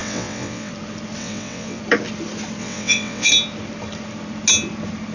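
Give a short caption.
Soft rustling of tissue paper.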